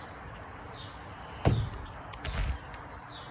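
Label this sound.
bird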